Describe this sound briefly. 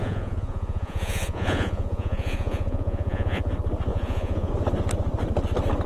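Bajaj Dominar 400's single-cylinder engine running steadily as the motorcycle rides slowly over a loose, rocky track, with frequent knocks and rattles from stones under the tyres and the jolting bike.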